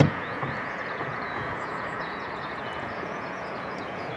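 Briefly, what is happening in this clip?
Steady rolling noise of a train on the line.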